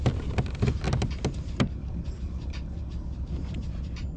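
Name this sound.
fish handling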